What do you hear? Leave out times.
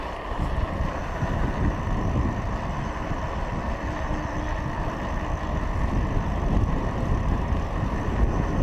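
Wind noise buffeting a GoPro Hero 3's microphone, mixed with tyre hum from a road bicycle rolling on tarmac at speed.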